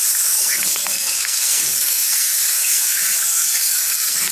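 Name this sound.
water spray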